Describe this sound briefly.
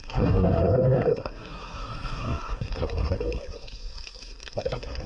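Scuba diver breathing underwater through a regulator.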